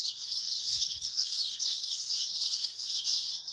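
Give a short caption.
A steady, dense high-pitched chirping chorus in the background that runs on without a break.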